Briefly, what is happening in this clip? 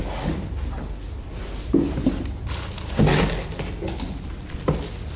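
Cardboard packing being unpacked: scattered rustles, scrapes and knocks as moulded pulp inserts are pulled from a speaker box and the plastic bag around the speaker is handled.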